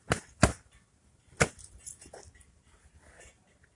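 Three sharp slaps of foam-padded LARP swords striking shields and bodies in a fast exchange: two hits close together, the second the loudest, and a third about a second later.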